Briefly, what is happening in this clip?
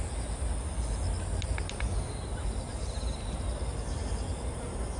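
Outdoor ambience of insects chirring in a steady high-pitched drone, with short chirps repeating in rows and a low rumble of wind on the microphone underneath.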